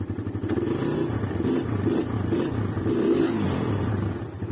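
Suzuki Satria FU's single-cylinder four-stroke engine running at idle and revved up and down a few times in the middle, its camshaft timing freshly set right.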